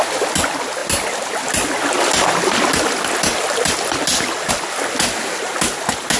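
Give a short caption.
Rushing water of a swollen, fast-flowing muddy creek, steady throughout.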